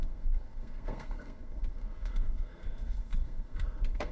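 Footsteps and scattered light clicks of someone walking, over a low rumble of wind on the microphone, with a sharper knock near the end.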